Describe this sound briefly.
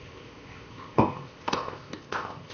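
Hot oil in a clay pot.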